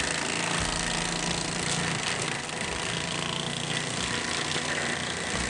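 Forestry mulcher on a Cat compact track loader running hard, its spinning drum grinding up a felled pine tree: a loud, steady mechanical racket with a low engine hum underneath.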